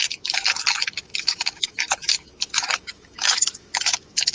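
Small foil snack packet crinkling and tearing as it is bitten and pulled open by hand: a run of irregular crackles, heavier about three and a half seconds in and near the end.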